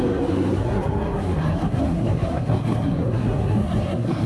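Honda Grand single-cylinder four-stroke engine, swapped into a Honda Win 100, running steadily while the motorcycle rides along, with wind rushing over the microphone. A steady higher engine note drops away about a second in.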